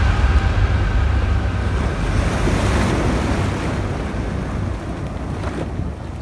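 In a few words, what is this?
ocean waves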